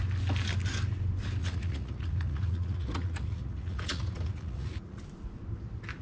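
A rooftop tent being handled: scattered clicks, ticks and rustles, the loudest about three and a half seconds in, over a low steady hum that drops away about four and a half seconds in.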